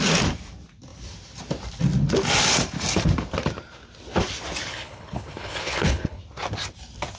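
Papers and small objects rustling and shuffling as they are handled and sorted by hand, with three sharp knocks as things are set down.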